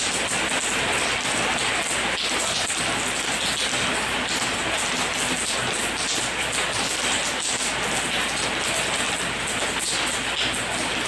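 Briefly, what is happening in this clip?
Steady rain: an even hiss with many small, scattered drop ticks.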